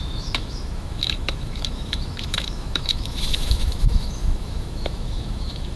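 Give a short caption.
Crows pecking mealworms out of a plastic feeder tub: scattered sharp taps and clicks of their beaks on the food and the tub, over a steady faint high tone and small birds chirping.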